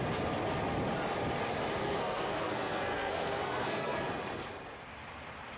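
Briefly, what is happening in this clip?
V/Line T-class diesel-electric locomotives running, their engines and wheels on the rails giving a steady noise.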